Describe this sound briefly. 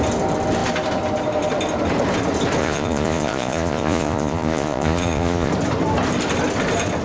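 A 1949 two-axle type N tram pulling away and running along the track, heard from inside the car.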